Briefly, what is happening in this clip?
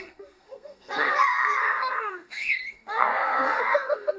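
Children laughing and squealing in about five loud bursts, with sharp pitch glides, as they play rough.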